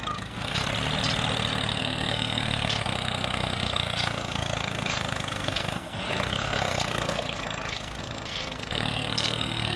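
Engine sound of a toy tractor running steadily, like an idling diesel, with brief dips just under half a second in and about five and a half seconds in.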